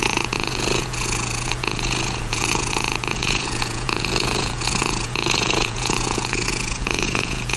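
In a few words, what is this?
cat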